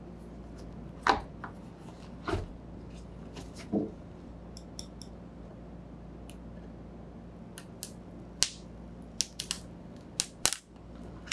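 Fine metal tweezers clicking and tapping against the plastic of an LED mask, with crackles as the clear protective film is lifted off its visor. The clicks come irregularly, louder and closer together in the last few seconds.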